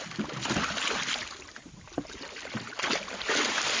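A hooked wahoo thrashing at the surface beside a small wooden boat, throwing up water in two bouts of splashing, with a few sharp knocks between them.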